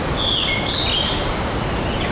Vallée des Traouiero, Trégastel, France - Evening birds in the valley [Valley Traouïero]
Début de soirée. Le chant des oiseaux résonnent dans la clarière de la vallée.
Early evening. The birds singing resound in the clearing of the valley.
April 2019.
22 April 2019, 19:32